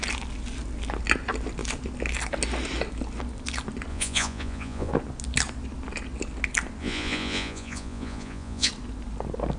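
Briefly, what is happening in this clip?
Close-miked eating of red velvet cake with cream cheese frosting: repeated bites and chewing, with many short wet mouth clicks and smacks over a steady low hum.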